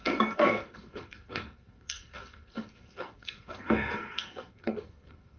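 Mealtime sounds: chopsticks and a wooden spoon clicking against bowls and dishes, with chewing. A short louder sound comes about half a second in and another about four seconds in.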